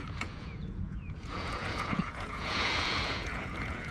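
Wind rumbling on the microphone over the wash of water at the shoreline, with a sharp click about half a second in.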